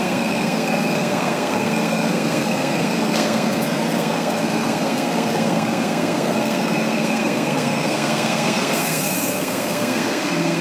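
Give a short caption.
High-speed stretch film production line running: a steady machine din with a constant high whine.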